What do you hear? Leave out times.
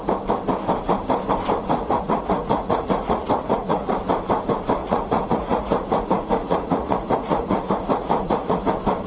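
Hammond Lumber Co. No. 17 steam locomotive's exhaust chuffing from the smokestack while the engine works under way.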